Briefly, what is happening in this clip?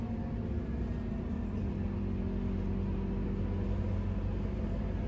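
Scania K230UB Euro 4 city bus heard from inside the passenger cabin while under way: the rear-mounted diesel engine runs with a steady drone over road rumble.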